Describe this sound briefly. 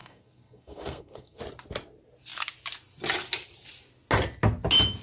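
Kitchen clatter: dishes and utensils being handled, with irregular knocks and clinks and a few short scraping or rustling stretches.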